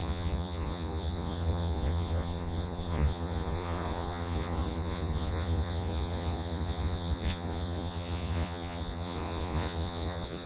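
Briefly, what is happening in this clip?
Crickets and other autumn insects chirring in a steady, high, continuous drone.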